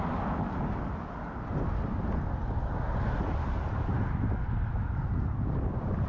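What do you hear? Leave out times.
Steady rushing wind noise on the microphone of a camera riding along on a moving bicycle, rumbling heavily in the low end.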